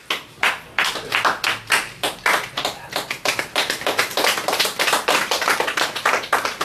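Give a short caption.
Applause from a small group of people: many quick, uneven hand claps overlapping, starting abruptly.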